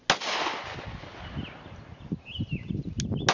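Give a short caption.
Glock 30 compact pistol firing .45 ACP 230-grain full-metal-jacket rounds.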